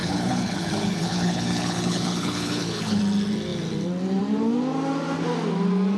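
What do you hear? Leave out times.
Lamborghini Aventador's V12 engine running at low speed and being revved, its pitch dipping and rising in repeated blips.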